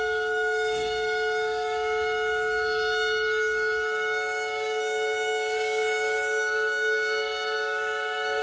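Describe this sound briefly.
Outdoor warning siren sounding a long steady tone.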